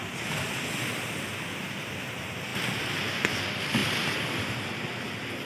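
Beachfront ambience: a steady rushing hiss of wind and surf, with a few short clicks, the sharpest about three seconds in.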